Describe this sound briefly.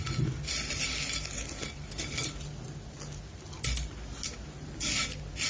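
Potato chips being eaten close to the microphone: a stretch of crackly crunching and rustling.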